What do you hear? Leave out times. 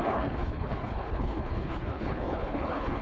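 Canadair CT-114 Tutor jets' turbojet engines in flight, a loud, continuous jet noise with a heavy low rumble.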